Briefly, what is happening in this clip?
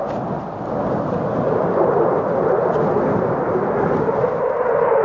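Jet roar of an F-35A fighter's single F135 engine, with afterburner lit, during a display manoeuvre. The roar builds with a drifting pitch.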